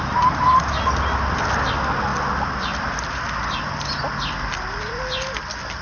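A flock of hens clucking as they feed on cabbage leaves, with a few short higher calls about half a second in and one rising call near the end.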